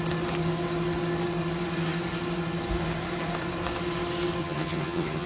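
A steady low drone holding one pitch with its overtones, with a few faint knocks over it.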